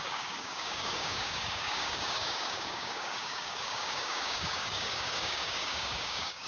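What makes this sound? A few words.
ocean waves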